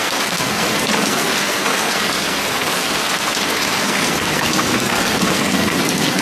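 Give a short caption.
Steady rain in a thunderstorm.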